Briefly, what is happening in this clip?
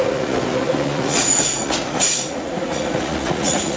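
An ex-London Underground 1938 Tube Stock electric train (Island Line Class 483) running on the rails with steady wheel-and-track rumble and clickety-clack.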